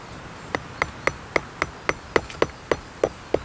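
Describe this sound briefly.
Ball-peen hammer striking copper wire on a small steel anvil, cold forging it.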